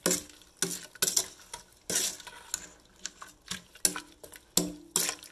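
A red spoon stirring a wet, chunky mixture of diced onion and mango in a stainless steel saucepan: irregular knocks and scrapes against the pan, about two a second, several leaving a short ring from the metal.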